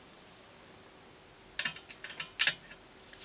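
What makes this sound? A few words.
screwdriver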